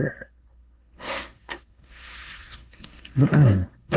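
A man's breath, heard as a hissing exhale, and a short wordless voice sound, with a few light clicks.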